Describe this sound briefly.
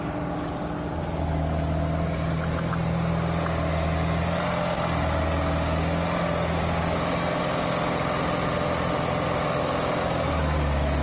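Farm tractor's diesel engine running steadily as it works through wet paddy mud.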